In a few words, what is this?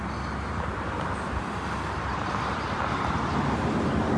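background noise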